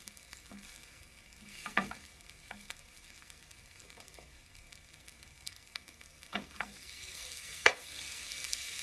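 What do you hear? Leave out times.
Egg and vegetable mixture frying in butter in a rectangular nonstick pan, with short clicks and taps of a spatula against the pan throughout.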